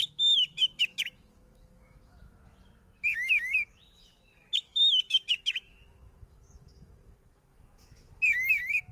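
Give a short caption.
Oriental magpie-robin singing loudly.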